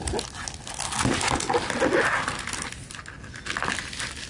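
Diamond painting canvas crinkling and rustling as hands unfold it and smooth it flat, with a brief louder crackle just before the end.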